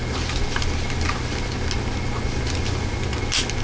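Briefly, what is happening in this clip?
A handful of short, sharp clicks and taps from a plastic Beyblade launcher grip being handled.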